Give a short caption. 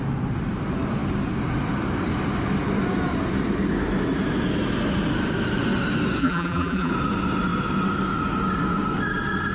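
Hyundai Rotem metro train entering an underground station.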